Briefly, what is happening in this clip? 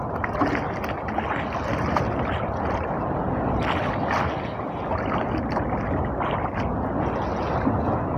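Sea water sloshing and lapping against the hull of a small boat, with wind, steady throughout, and a few light knocks.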